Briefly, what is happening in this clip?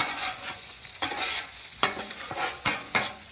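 Salmon fillets sizzling in melted butter, garlic and lemon juice on a Blackstone flat-top griddle, with a metal spatula scraping across the steel surface again and again.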